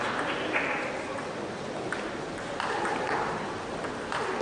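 Table tennis ball struck back and forth in a rally: a string of short sharp ticks as it hits the bats and bounces on the table. A crowd's applause dies away in the first second.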